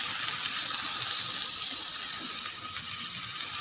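Grated beetroot and carrot sizzling in oil in a frying pan, a steady even hiss.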